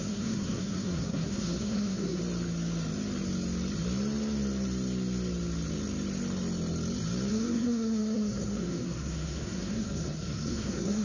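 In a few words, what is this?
tractor engine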